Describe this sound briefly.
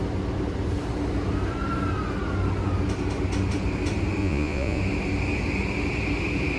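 Running sound of a Tokyu 2020 series electric train heard from inside the passenger car: a steady rumble and hum of wheels and motors.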